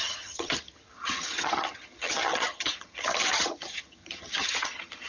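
Paper pages of a large hardcover comic album being leafed through: a series of short rustles, with a sharp tick a little under a second in.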